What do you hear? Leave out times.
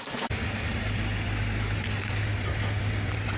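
A car engine running steadily close by, a low drone, with a few small pops and crackles under the tyre.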